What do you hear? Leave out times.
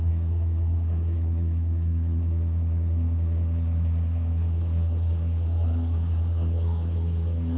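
Cessna light aircraft's piston engine and propeller droning steadily in flight, heard from inside the cabin: a deep, even hum with a thin hiss of air above it.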